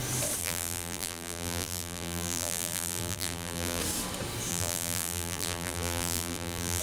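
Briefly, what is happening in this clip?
Heidelberg T 10x15 Windmill platen press running under power and foil stamping, a steady rhythmic mechanical clatter of many clicks and knocks.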